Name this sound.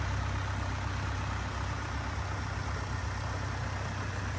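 boat engine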